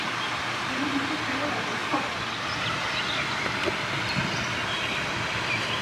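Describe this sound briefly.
Steady outdoor background hiss with faint, indistinct voices in it.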